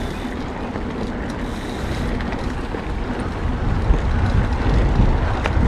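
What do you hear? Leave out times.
Wind buffeting the microphone over the steady rumble of a 2018 Trek Fuel EX 7 mountain bike rolling along grass and dirt singletrack.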